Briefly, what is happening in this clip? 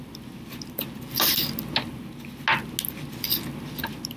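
Fabric being handled and turned inside out.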